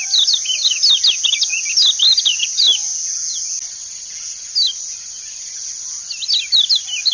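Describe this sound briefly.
Kecial kuning (Lombok yellow white-eye, a Zosterops) twittering in fast flurries of short, high chirps, three dense runs with scattered single notes between. Under it runs a steady high insect drone.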